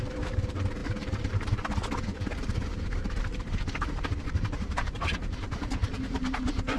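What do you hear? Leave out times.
Footsteps of people running along a concrete tunnel floor: quick, irregular footfalls with low rumbling handling noise, over a steady low hum.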